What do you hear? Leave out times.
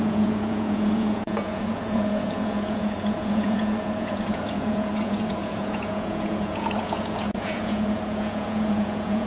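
Electric pomegranate juice press running with a steady motor hum, and juice pouring.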